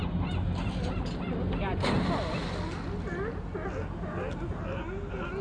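Gulls calling in quick repeated series of short arched cries over a steady low hum, with a brief rush of noise about halfway through.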